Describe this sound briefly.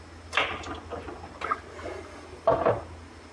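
Glass mason jar handled with silicone-tipped tongs as it is lifted out of a canning pot's water bath and set down.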